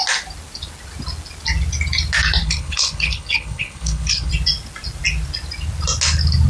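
Several cats crunching dry kibble, a steady run of crisp crunches with a few louder ones. A short pitched mew right at the start, and a low rumble underneath from about one and a half seconds in.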